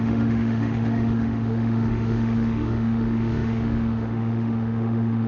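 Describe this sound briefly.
A steady low machine-like hum: a constant pitched drone under a faint hiss, unchanging throughout.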